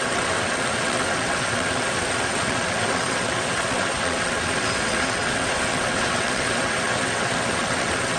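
Conveyor reflow oven running: a steady, even mechanical rush from its fans and mesh-belt drive as the belt carries a circuit board in.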